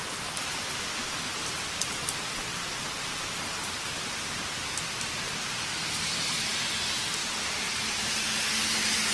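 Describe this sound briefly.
Steady rain falling: a continuous hiss with a few sharp drop ticks.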